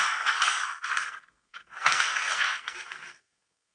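A large sheet of newsprint rustling as it is handled and pressed flat against a painting surface, in two bursts of about a second each, then quiet for the last half-second or so.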